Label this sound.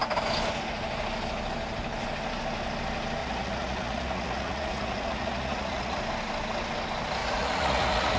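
truck engine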